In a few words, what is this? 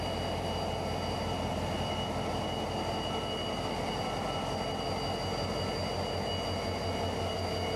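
diesel locomotive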